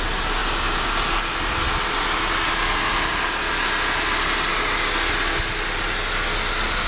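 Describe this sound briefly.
Car engine idling steadily under a continuous low rumble.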